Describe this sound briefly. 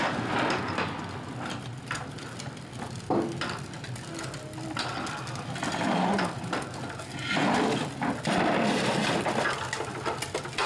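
Hard plastic wheels of toddlers' ride-on toys and tricycles rolling over concrete, a rough grinding rattle broken by clicks and knocks.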